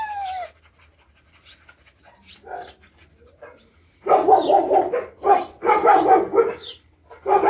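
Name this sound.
dog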